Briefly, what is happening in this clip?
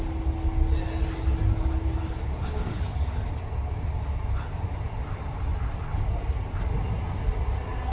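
Running noise of an Inter7City HST heard inside a Mark 3 passenger coach: a steady low rumble from the wheels and track.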